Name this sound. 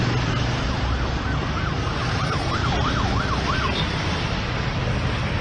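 road traffic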